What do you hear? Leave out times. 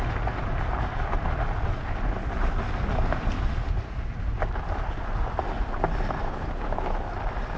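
Wind buffeting the microphone of a camera mounted on a bicycle being ridden through soft sand, a steady rumble with scattered clicks and rattles from the bike.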